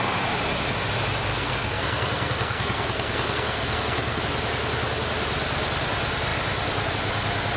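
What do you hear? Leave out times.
2015 Harley-Davidson Softail Breakout's air-cooled Twin Cam 103 V-twin running at idle through its factory exhaust, a steady even loping beat.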